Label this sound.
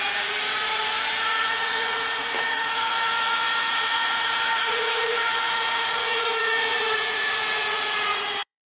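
router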